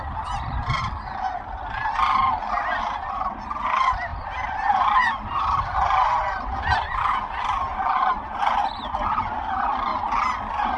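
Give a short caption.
A large flock of sandhill cranes flying over, many birds calling at once in a dense, unbroken chorus.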